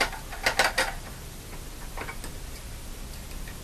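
Sharp little clicks and crackles at uneven intervals while a header pin is being soldered: the rosin-core flux in the lead-free solder spitting as it melts under the iron. Most come in a quick bunch in the first second, with a few more about two seconds in and one near the end.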